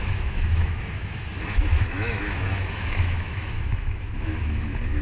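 Motocross bike's engine running hard under heavy wind buffeting on the on-board camera's microphone, its pitch rising and falling a few times, with a few short knocks.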